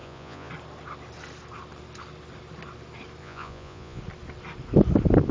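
Rhodesian Ridgebacks playing rough, with short faint whimpers and yips scattered through. Near the end comes a sudden loud burst of rustling and knocking close to the microphone.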